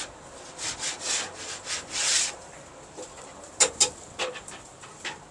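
A run of short scraping or rubbing strokes, about four a second, for roughly three seconds. Then come two sharp clicks about a third of a second apart and a few fainter ticks.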